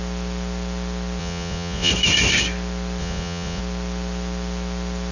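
Steady electrical mains hum, with a brief rustle lasting under a second about one and a half seconds in.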